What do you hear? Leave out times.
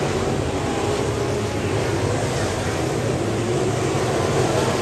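Several dirt late model race cars with GM 602 crate V8 engines running around the dirt oval, a steady mixed engine drone with no single car standing out.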